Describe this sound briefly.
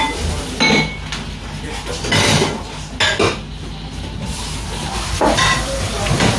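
Dishes and bowls clinking and clattering as they are handled: about a dozen separate sharp clinks and knocks, several with a short ring.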